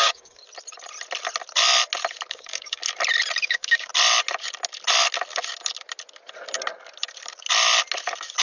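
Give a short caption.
Singer electric domestic sewing machine sewing a straight stitch through layers of fabric in repeated short runs. The needle stops and starts again and again as the fabric is turned.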